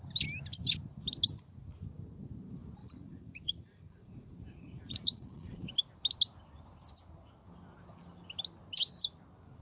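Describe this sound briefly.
European goldfinches calling: quick, sharp chirps and bursts of rapid twittering in clusters, the excited 'betbeta' calls that goldfinch trappers play to stir up and draw in goldfinches. A steady high-pitched hiss runs underneath.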